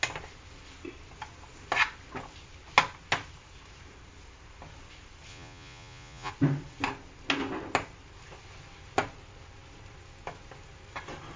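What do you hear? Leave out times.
Metal spatula knocking and scraping against a frying pan at irregular intervals as cooked rice is broken up and stir-fried, with a faint frying sizzle underneath.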